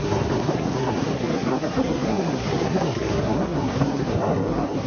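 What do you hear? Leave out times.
Strong wind buffeting the microphone, a steady loud noise, with surf washing around the rocks beneath it.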